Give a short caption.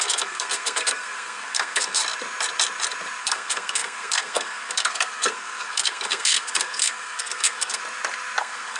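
Metallic clicks and rattles of hands fitting the brake cable end into the under-dash parking brake handle of a 1963 Chevy C10.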